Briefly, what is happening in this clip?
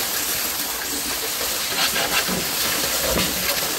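Meat sizzling quietly on a charcoal grill, with a few light clicks as a knife and fork work the meat on the grate.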